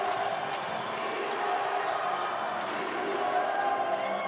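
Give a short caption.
Basketballs bouncing on the court, several short, irregular thuds overlapping, over a background of people talking in the arena.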